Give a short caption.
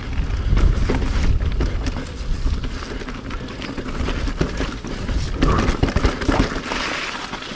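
Vitus E Sommet e-mountain bike rolling down a rocky, gravelly trail: tyres crunching over stones and the bike rattling, with frequent sharp knocks, under the rumble of wind on a bike-mounted action camera.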